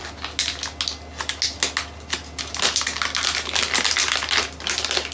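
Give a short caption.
Plastic ink-cartridge packaging being handled and torn open by hand: a quick run of irregular crisp clicks and crinkles.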